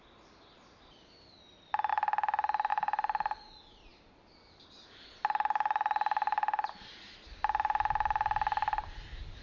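Grey-headed woodpecker drumming on a tree branch: three fast, even drum rolls of about a second and a half each, with a ringing wooden pitch. Other birds call faintly between the rolls.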